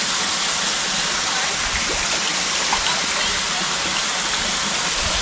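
Running water rushing steadily, an even continuous noise.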